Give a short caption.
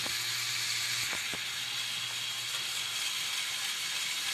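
Lego Technic 8258 crane truck's electric motor and plastic gear train whirring steadily with a ratcheting rattle as the crane works.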